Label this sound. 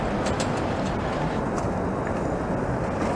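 tram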